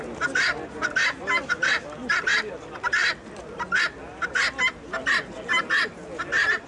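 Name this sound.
poultry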